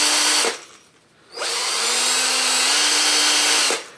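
Cordless drill running, spinning a brass plane adjustment wheel being polished with Brasso. It runs steadily, stops a little over half a second in, starts again about a second later, rises slightly in pitch near three seconds, and stops just before the end.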